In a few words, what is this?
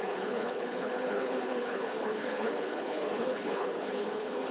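honeybee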